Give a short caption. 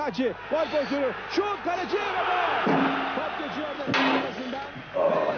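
Several sharp knocks over low, indistinct voice-like chatter.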